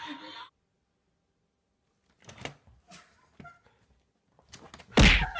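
Laughter cuts off just under half a second in, then a few short knocks and thumps, with one loud heavy thud about five seconds in.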